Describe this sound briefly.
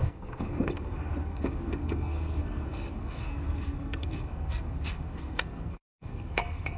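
Small sharp clicks and light scraping as a Nissan Micra K11's plastic rear outside door handle and its metal linkage are turned and fitted in the hands, over a steady low background rumble.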